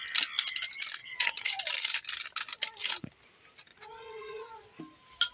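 A quick run of small clicks and taps, then a cat meows once, about four seconds in, in one short arching call.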